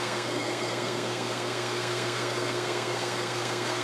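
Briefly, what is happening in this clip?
High-velocity pet grooming dryer blowing a steady rush of air through its hose and nozzle into a wet dog's coat, with a faint steady whine under the air noise.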